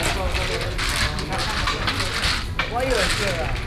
Liyu (Carp) Mountain Park - in the Park
Dialogue among the elderly, Singing sound, Old man playing chess, Binaural recordings, Zoom H4n+ Soundman OKM II ( SoundMap2014016 -5)